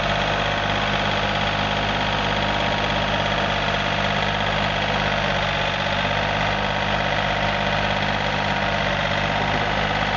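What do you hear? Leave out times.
John Deere 4300 compact tractor's three-cylinder diesel engine running steadily at a constant speed.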